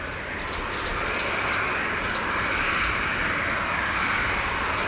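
Twin Pratt & Whitney Canada PW615F turbofan engines of a Cessna 510 Citation Mustang on its landing roll-out, a steady rushing jet noise that grows gradually louder.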